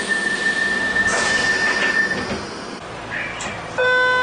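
London Underground train's door-closing warning: a steady high beep sounding while the doors slide shut with rushes of air. About four seconds in, after a cut, a BART train's door chime sounds once, a short low tone.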